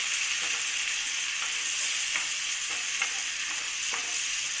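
Chopped onions and ground tomato sizzling in oil in a nonstick frying pan while a wooden spatula stirs them, scraping and clicking against the pan about once a second. The masala is being fried down until the oil separates.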